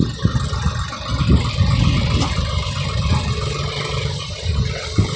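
John Deere tractor's diesel engine running while the hydraulic front loader raises its brick clamp, with an irregular low rumble and a faint steady whine.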